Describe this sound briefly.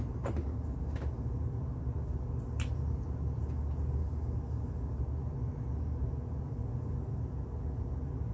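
Small plastic acrylic paint bottles being handled and set down, a scatter of short clicks and knocks.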